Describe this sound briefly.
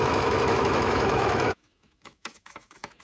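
Overlocker (serger) stitching a seam in jersey fabric, running in several bursts with brief pauses between them.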